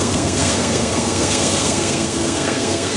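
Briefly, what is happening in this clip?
Canadian Pacific freight train passing on a curve.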